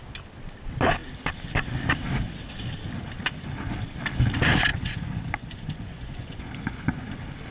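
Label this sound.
handling noise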